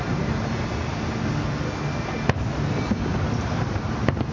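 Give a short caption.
Fireworks going off at a distance: four sharp bangs over a steady low rumble of overlapping bursts.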